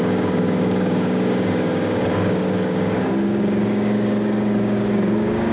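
Detroit Diesel 12V92 two-stroke V12 diesel of the Rite 750 Earthquake tractor running loud and steady under plowing load, heard from inside the cab. About three seconds in, its pitch drops and it holds a lower note.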